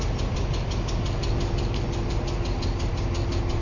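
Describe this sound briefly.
Passenger train at the platform with its engine and equipment giving a steady low rumble and an even hum.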